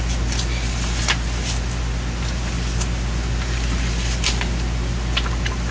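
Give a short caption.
Paper pages of a handmade junk journal being handled and turned: soft rustles with a few sharp paper snaps.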